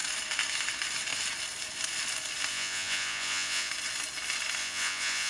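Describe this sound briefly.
Stick (MMA) welding arc crackling and sizzling steadily as a Telwin electrode burns along a bead on steel, fed by a Weldinger EW 140 Mini inverter welder.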